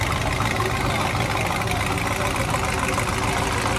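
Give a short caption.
Hot rod coupe's engine, with two carburettors, running at a low steady idle as the car moves slowly past.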